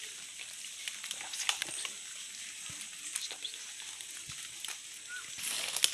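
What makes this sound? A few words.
deer call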